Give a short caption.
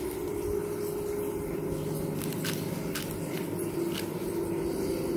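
A plastic Yuxin Little Magic 4x4 speed cube being turned fast, its layers giving irregular clicks and clacks, over a steady low drone.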